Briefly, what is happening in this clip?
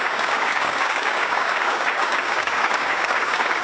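Audience applauding steadily, a dense round of clapping.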